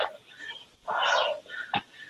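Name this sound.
breathing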